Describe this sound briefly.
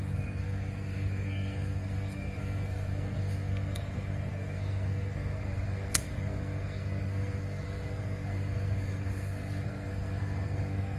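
Steady low mechanical hum of a machine running in a small room.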